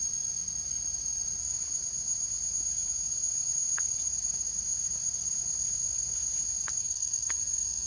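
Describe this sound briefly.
Steady, high-pitched chorus of forest insects, unbroken throughout, with a few faint ticks here and there.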